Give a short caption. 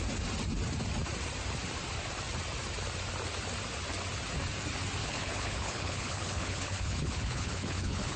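Steady rain falling on garden plants and mulch, an even hiss throughout.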